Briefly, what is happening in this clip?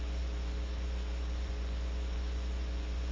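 Steady electrical mains hum from the nest-camera audio: a strong low drone with a few fainter higher tones over an even hiss, unchanging throughout, with no sounds from the owl.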